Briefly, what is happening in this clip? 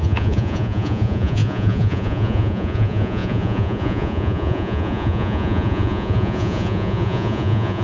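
Mercedes-Benz Actros truck's diesel engine running steadily at low speed, heard from inside the cab as a low drone.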